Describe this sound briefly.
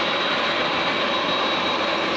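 Four Allison T56 turboprop engines of a Lockheed P-3C Orion at takeoff power during the takeoff roll, heard from a distance.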